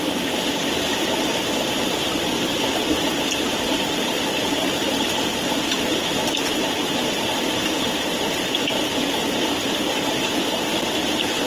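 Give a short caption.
Steady rush of flowing water, like a stream.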